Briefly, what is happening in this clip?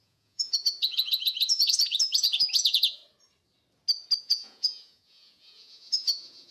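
A small cage finch singing in several short bursts of rapid, high-pitched twittering notes, with brief pauses between phrases.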